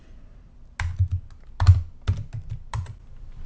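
Computer keyboard being typed on: a few keystrokes at the start, a pause of about a second, then a run of about eight keystrokes.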